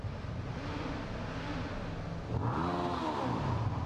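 Motorcycle engine revving up and back down twice inside a road tunnel, the second rev higher and louder, over steady wind noise.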